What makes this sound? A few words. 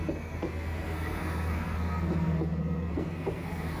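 train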